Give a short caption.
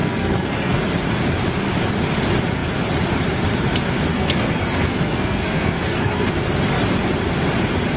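Steady low rumble of airliner cabin noise in flight, the engines and rushing air heard from inside the passenger cabin.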